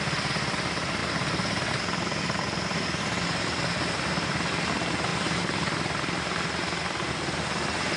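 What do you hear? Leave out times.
Military helicopters lifting off close by: their turbine engines and rotors run in a loud, steady wash of rotor noise, with a high turbine whine above it.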